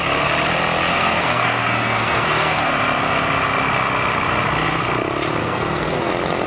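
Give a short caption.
Speedway motorcycle's single-cylinder 500 cc methanol engine at racing throttle, heard from a camera on the bike, its pitch rising and falling through the turns.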